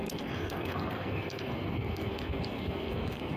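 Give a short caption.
Outdoor ambience: a steady, slightly pulsing hum with faint high chirps, broken by many scattered sharp clicks and ticks.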